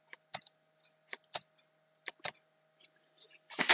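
A few faint, sharp clicks at irregular intervals, then a louder cluster of clicks near the end.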